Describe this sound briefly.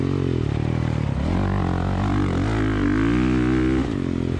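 Motocross dirt bike engines running on a dirt track.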